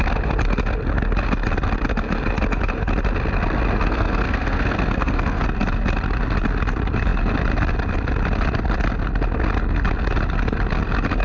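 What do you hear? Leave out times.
Wheels of a homemade wooden skateboard rolling over concrete paving as it is dragged along by a rope, heard from a camera riding on the board: a loud, steady rumble.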